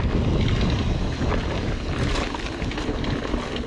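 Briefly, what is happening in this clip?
Wind buffeting an action camera's microphone over the rolling and rattling of a Commencal Meta HT hardtail mountain bike on a dry dirt trail, steady and loud with scattered knocks.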